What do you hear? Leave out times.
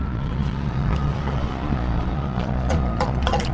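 Metal knocks and clanks of a semi-trailer's rear swing doors and their latch hardware being handled, over the steady low rumble of an idling diesel truck.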